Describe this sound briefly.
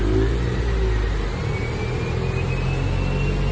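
Ford Fiesta ST Mk8's turbocharged 1.5-litre three-cylinder engine, fitted with an X37 hybrid turbo, running under load on a rolling-road dyno. A high whine climbs steadily in pitch through the run as speed builds.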